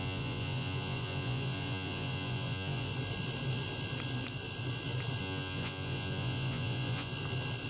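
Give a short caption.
Small ultrasonic cleaner running with water circulated through its tank by a small pump: a steady low hum under a cluster of steady high whining tones.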